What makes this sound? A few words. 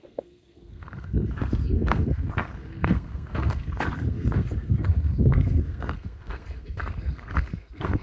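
footsteps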